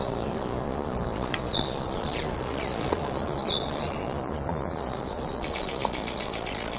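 Summer outdoor ambience: insects and birds chirping over a soft steady hiss, with a fast run of high chirps in the middle.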